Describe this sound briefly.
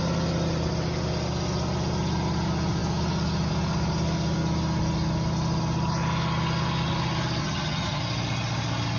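Engine of a heavily loaded Soviet six-wheeled log truck running under load as it crawls through mud, its note rising and falling several times.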